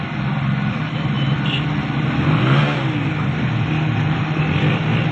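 Motor-vehicle engine running steadily amid street noise, with a vehicle revving or passing about two and a half seconds in.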